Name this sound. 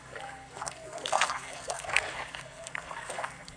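lapping water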